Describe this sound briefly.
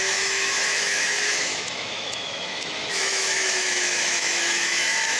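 TIG welding arc burning at a tube joint.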